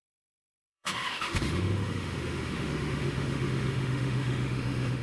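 A car engine starting: a short burst of cranking noise and clicks about a second in, then the engine catches and idles with a steady low hum until it cuts off suddenly.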